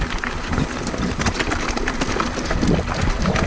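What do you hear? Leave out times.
Mountain bike riding downhill over rocky dirt singletrack: tyres crunching and rattling over stones and gravel, with frequent knocks and clatter from the bike and a steady low rumble.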